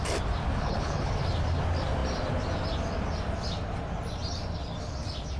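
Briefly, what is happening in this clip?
Small birds chirping over and over, with a steady low rumble beneath and a few sharp clicks.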